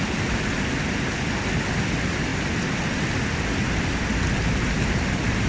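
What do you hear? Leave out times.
Fast, shallow river running over a rocky bed: a steady, unbroken rush of water.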